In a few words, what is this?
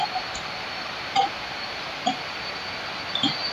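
computer mouse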